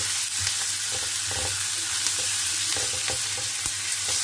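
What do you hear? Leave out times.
Garlic chive flower stems and sliced smoked duck sizzling steadily as they stir-fry in a non-stick frying pan. A silicone spatula scrapes and taps against the pan at irregular moments while it stirs.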